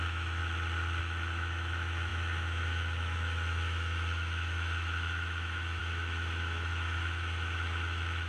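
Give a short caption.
Paramotor engine and propeller running steadily at constant throttle in flight, a continuous drone with a low hum and a higher buzzing whine.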